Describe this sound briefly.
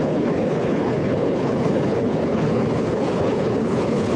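Munich U-Bahn train running along an underground station platform.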